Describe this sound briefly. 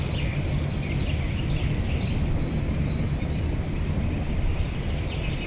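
Osprey calling: bouts of short, high, chirping calls repeated all through, over a steady low background hum.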